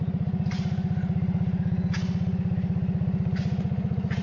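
Small engine running steadily at a fast, even beat, as from a slow-moving cart or utility vehicle, with a few faint clicks and rattles over it.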